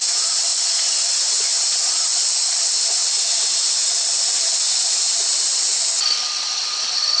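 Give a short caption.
Outdoor ambience dominated by steady, high-pitched insect buzzing and trilling.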